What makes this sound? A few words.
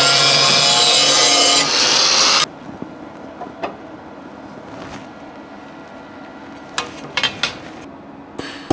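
angle grinder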